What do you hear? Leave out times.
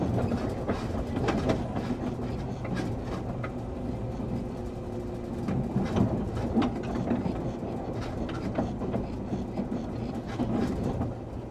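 Running sound inside a moving JR 113 series 7700-subseries electric train car: a steady rumble of motors and wheels with scattered rail-joint clicks.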